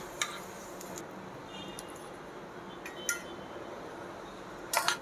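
Steel kitchen tongs clicking and clinking against metal cookware while papad are fried, a few sharp clinks with brief ringing, the loudest cluster near the end, over a steady low hiss.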